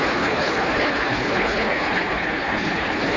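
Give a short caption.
Go-kart engines running continuously, their pitch rising and falling as the karts speed up and slow down around the track.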